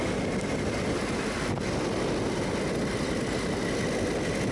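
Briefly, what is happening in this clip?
Triumph Sprint ST 1050's three-cylinder engine pulling as the motorcycle accelerates.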